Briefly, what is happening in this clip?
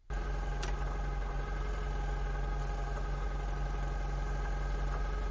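Sharp metal clicks and knocks as hydraulic hose fittings are handled and pushed into the tractor's rear remote quick couplers.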